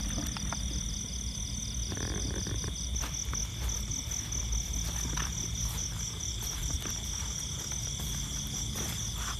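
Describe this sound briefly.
Night insect chorus.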